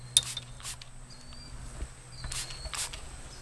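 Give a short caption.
Trigger spray bottle of spray wax squirting: about fifteen short hissing sprays, often in quick pairs or threes, over a steady low hum.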